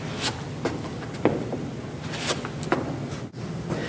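Rubber-soled sneakers scuffing and tapping on a hard floor as the feet step and pivot: several short, faint scrapes scattered through, in two small clusters about a second apart.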